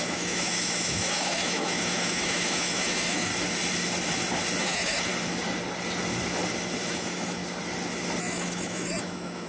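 Steady background hiss with a thin, high-pitched whine and a low hum, with no distinct events; it drops quieter for about a second near the end before returning.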